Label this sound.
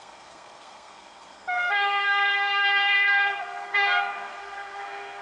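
train horn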